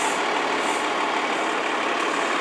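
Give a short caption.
City transit buses running and pulling through heavy street traffic, with several short air-brake hisses.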